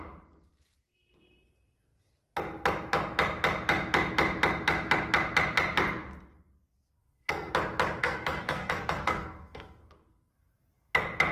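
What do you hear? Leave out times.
Hand carving chisel being driven into wood with a hammer.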